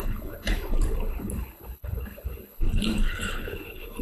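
Computer keyboard being typed on: scattered short keystroke clicks, with a brief gap about halfway through and a quicker run of keystrokes after it.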